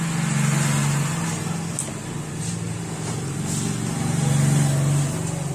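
Motor vehicle engine running, a low steady hum that swells and eases off twice. A single sharp click about one and a half seconds in.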